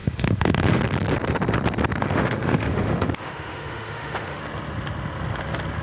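Wind buffeting the phone's microphone outdoors: a loud rumbling noise with scattered handling clicks that eases to a steadier, lower hiss about three seconds in.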